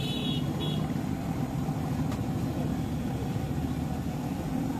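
Steady low rumble of roadside traffic, with a brief shrill, pitched tone in the first second.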